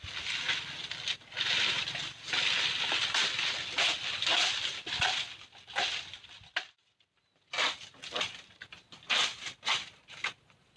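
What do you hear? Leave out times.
Machete chopping dry wood and coconut husks: runs of sharp, cracking blows with short pauses between them.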